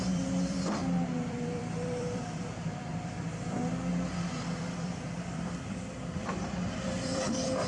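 Kobelco crawler excavator's engine running steadily while it digs and swings its bucket: a continuous hum with a few held tones.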